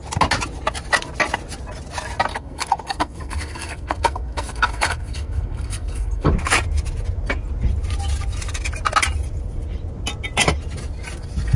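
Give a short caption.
Scattered light clinks, taps and scrapes of old pressed-steel toy truck parts being handled and set down on a wooden workbench.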